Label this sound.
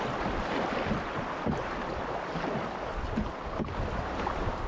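river rapids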